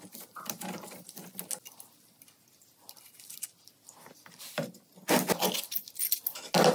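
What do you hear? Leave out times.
Gloved hands handling rusty gun parts and twisted copper wire: scattered clicks, rustles and knocks of metal and wire.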